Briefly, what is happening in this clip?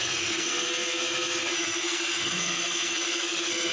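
Hammer-mill chopper and flour grinder running steadily, milling material into fine powder: an even, unbroken machine noise with a constant hum.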